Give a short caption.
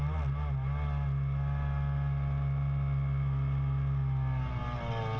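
Stand-up Kawasaki Jet Ski engine running hard under way.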